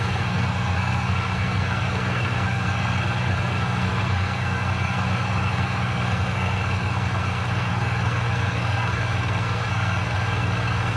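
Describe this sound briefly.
P-51 Mustang's V-12 piston engine running steadily in flight, heard from inside the cockpit as a constant, even drone that does not change.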